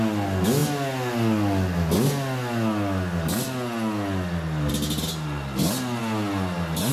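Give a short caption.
Two-stroke enduro motorcycle engine blipped on the throttle about a dozen times, each rev rising sharply and falling back.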